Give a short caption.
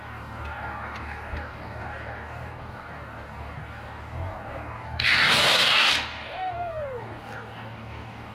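Two skyrockets launching in turn. Each goes up with a brief rushing whoosh.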